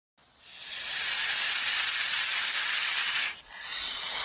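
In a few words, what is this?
snake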